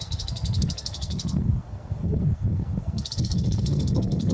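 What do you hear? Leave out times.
Male bull-headed shrike giving its loud, high-pitched territorial call (takanaki).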